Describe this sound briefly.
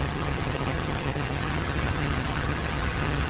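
2002 Ford Thunderbird's 3.9-litre V8 idling steadily.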